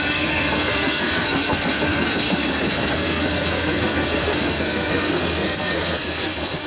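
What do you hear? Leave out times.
A long Norfolk Southern freight train's cars rolling past at speed: a steady rumble and clatter of steel wheels on rail.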